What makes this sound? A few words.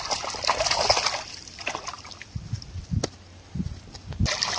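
water splash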